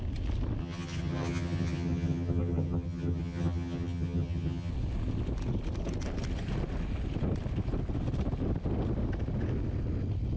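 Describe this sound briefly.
Mountain bike riding over a dirt track: wind rumbling steadily on the microphone, with the knobby tyre rolling on dirt and many small clicks and rattles from the bike over stones.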